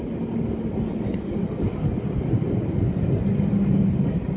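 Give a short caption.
1934 English Electric boat tram running along the track.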